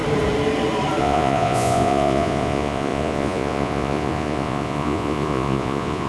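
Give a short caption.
Queensland Rail suburban train running, with several whining tones over a steady rumble; some of the tones slide slowly down in pitch.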